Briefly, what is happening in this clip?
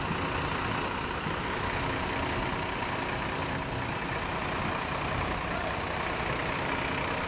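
Fire engines driving past.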